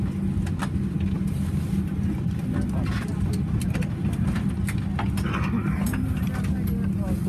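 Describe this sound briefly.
Cabin noise of a Boeing 737-800 taxiing, heard from inside: its CFM56-7B engines running at idle as a steady low rumble with a steady hum. Scattered light clicks and rattles run through it.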